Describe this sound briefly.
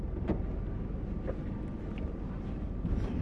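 A car running, heard as a steady low rumble.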